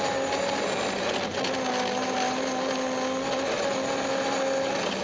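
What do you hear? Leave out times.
BMW 325i rally car's straight-six engine running hard at high revs, heard from inside the cabin, over a steady hiss of tyres and road noise.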